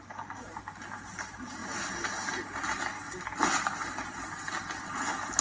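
Footsteps crunching through dry leaf litter and twigs while walking, an irregular run of crackles with a couple of sharper snaps midway and near the end.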